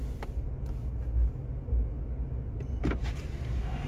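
Steady low rumble of a car heard from inside the cabin, with two faint clicks, one about half a second in and one about three seconds in.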